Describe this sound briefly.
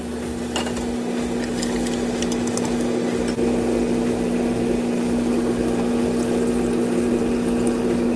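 A steady electric motor hum, with faint cooking noise from the pot and a few light clicks.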